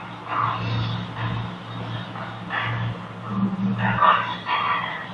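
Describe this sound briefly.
A man's voice speaking in Taiwanese Hokkien, in bursts with short gaps, on a dull low-quality recording.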